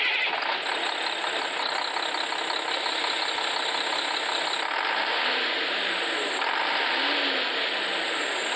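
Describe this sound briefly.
1998 Mack CL713 dump truck's diesel engine running, loud and steady.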